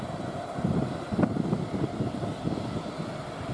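Boeing 737 airliner taxiing, its jet engines giving a steady low rumble with a faint steady hum. Gusts of wind buffet the microphone, strongest a little over a second in.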